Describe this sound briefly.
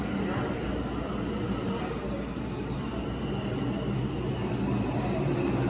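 R142 subway train pulling into a station.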